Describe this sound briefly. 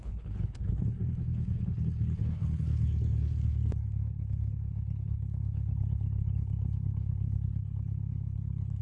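Volkswagen Golf 4's 1.9 TDI four-cylinder turbodiesel starting from cold at about −10 °C.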